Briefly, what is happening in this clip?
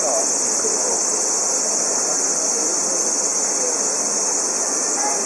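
Insects droning steadily in a continuous high-pitched drone.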